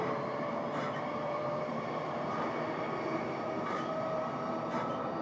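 Cabin running sound of an E233 series electric train motor car: steady tones from the VVVF inverter and traction motors over rolling wheel and rail noise, with a few brief clacks over rail joints.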